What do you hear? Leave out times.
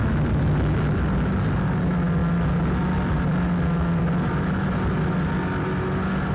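Race car engines running hard in a heat race, several engine notes overlapping and rising and falling in pitch as the cars accelerate and back off. Very loud.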